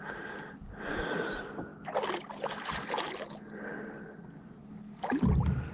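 Hooked channel catfish splashing at the surface beside the boat, mixed with a person's heavy breathing. Loud bumps and knocks near the end.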